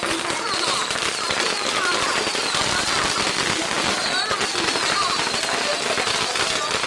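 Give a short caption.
Strings of firecrackers going off in a continuous rapid crackle of small bangs, unbroken throughout.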